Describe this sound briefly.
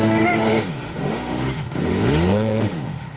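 Go-kart engine running at high revs.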